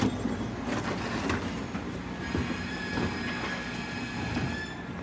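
Plastic wheelie bin being wheeled over paving, its wheels rumbling and knocking, with a steady high squeal joining about halfway through.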